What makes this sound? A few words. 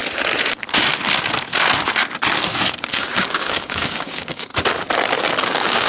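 spray bottle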